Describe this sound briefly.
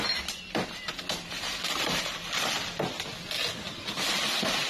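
Irregular sharp knocks and snaps from branches in a teak tree, with leaves rustling, as a man climbs and works in it.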